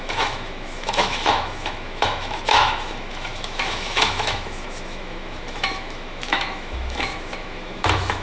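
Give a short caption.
Hand work on a truck chassis as nylon air-brake lines are pulled and fitted along the frame: irregular clicks, knocks and rubbing in clusters.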